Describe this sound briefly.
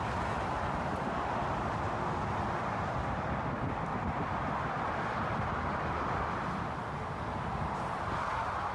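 Steady road traffic, an even rush of tyre and engine noise that swells and eases slightly.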